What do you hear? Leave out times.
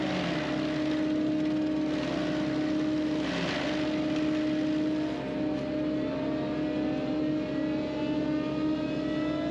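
FAE UML/HY-125VT forestry mulcher running on a Hyundai 140LC-7A excavator: a loud, steady mechanical hum with several louder grinding surges as it shreds brush and stumps.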